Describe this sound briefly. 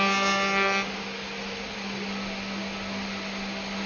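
DIY CNC router spindle running at 12,000 rpm with a steady whine.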